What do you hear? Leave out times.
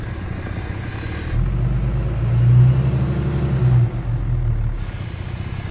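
Dodge Ram pickup's engine revving as its wheels spin in snow.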